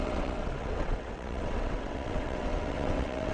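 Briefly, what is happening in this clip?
Triumph Tiger Explorer 1200's three-cylinder engine running at road speed under heavy wind noise on the microphone.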